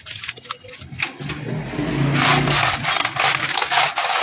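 Metal parts of a motorcycle clutch assembly clicking and rattling as it is worked by hand onto the shaft of an open engine crankcase. The clatter turns louder and more rapid about halfway through, over a low hum.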